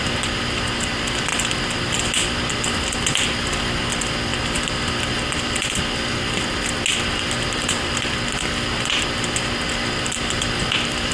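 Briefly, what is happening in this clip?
Burning lumber in a wood fire crackling and popping.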